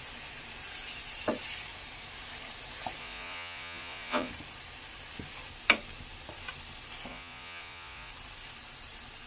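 Mushrooms sizzling in oil in a stainless steel pan while a metal spoon stirs them, clicking sharply against the pan a few times.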